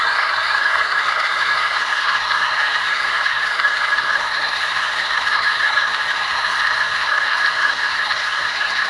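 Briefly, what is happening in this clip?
HO-scale Atlas ALCO RS-1 model diesel locomotives running under DCC: a steady high whine over rattling and scraping mechanism noise.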